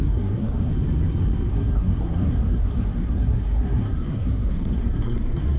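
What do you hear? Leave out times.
Boeing 757 jet engine spooling up for the takeoff roll, heard from inside the cabin: a rising whine over a heavy, steady rumble.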